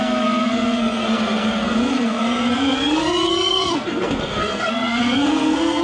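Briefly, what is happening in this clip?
Whine of a 5-inch FPV racing quad's Emax RB2205 2300KV brushless motors spinning DAL 5x4.5x3 tri-blade props, its pitch rising and falling with the throttle.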